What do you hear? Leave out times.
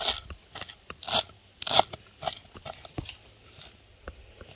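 Kitchen knife chopping fresh parsley on a wooden cutting board.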